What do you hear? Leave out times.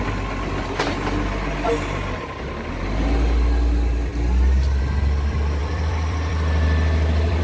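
Side-loader garbage truck's diesel engine running, with its pitch changing as it drives the hydraulic bin-lifting arm through a bin pickup, giving the truck's distinctive chugging sound.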